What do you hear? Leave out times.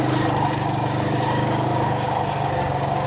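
Suzuki LT160 Quad Runner's single-cylinder four-stroke engine running steadily as the quad is ridden.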